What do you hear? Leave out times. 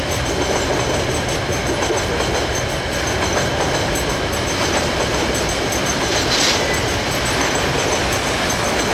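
Freight train passing close by: diesel locomotive engines and rolling wagons, with wheels clicking over the rail joints. The sound is loud and steady.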